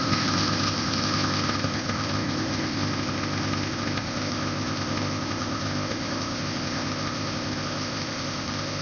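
A small boat's motor running steadily at constant speed: an even drone that holds its pitch.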